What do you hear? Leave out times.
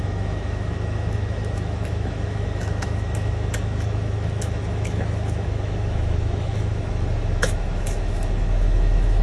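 Metal blade scraping and prying cracked iPhone 11 back glass, with scattered small clicks and ticks as glass chips break away.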